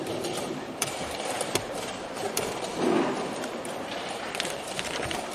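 Irregular sharp clicks and knocks of wooden chess pieces and a chess clock, over a steady background noise of the playing hall.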